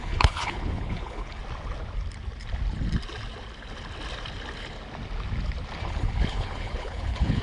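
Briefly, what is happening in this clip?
Small waves washing and splashing against shoreline rocks, with wind rumbling on the microphone.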